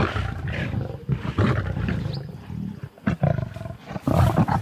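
Lions growling in short, irregular bursts while feeding on a warthog carcass, the aggressive sound of adults squabbling and keeping cubs off the meat; the loudest growls come near the end.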